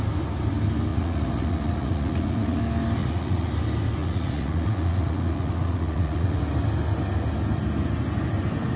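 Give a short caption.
Hidromek HMK 310 LC crawler excavator's diesel engine running steadily under load as it digs.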